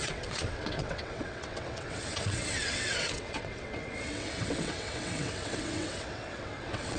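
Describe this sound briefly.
A power tool running in four short bursts, the first with a high whine that falls in pitch as it winds down, mixed with sharp clicks and knocks of parts being fitted.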